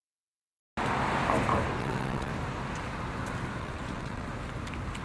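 Silence, then about half a second in, city street ambience cuts in suddenly: a steady hum of road traffic with a few faint ticks.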